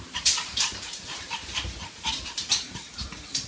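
An animal panting in quick, uneven breaths, with soft low thumps underneath.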